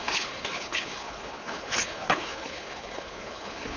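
Scattered light knocks, about half a dozen, as ciabatta dough is cut into pieces and handled on a floured stainless steel work table.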